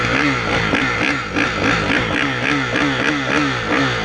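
Off-road race motorcycle's engine running, its note rising and falling about three times a second, then dropping away near the end as the bike slows.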